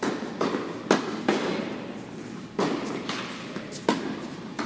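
Tennis ball struck by rackets and bouncing on an indoor hard court during a rally: a series of sharp pops at irregular intervals, each ringing briefly in the hall.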